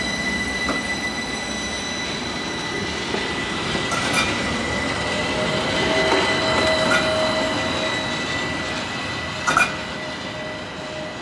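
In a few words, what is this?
tram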